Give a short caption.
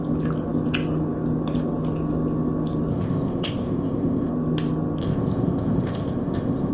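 Close-up eating sounds of a mukbang: chewing and wet mouth clicks, with a fork now and then clicking on a plate. A steady low hum runs underneath.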